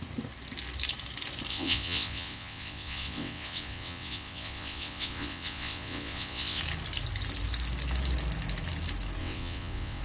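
Sausage cutlets frying in hot oil in a pan: a steady crackling sizzle as they are turned over to fry the second side.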